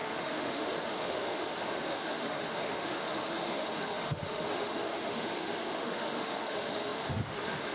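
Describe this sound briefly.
Handheld hair dryer blowing steadily at close range while hair is dried over a round brush, with a few brief low thumps along the way.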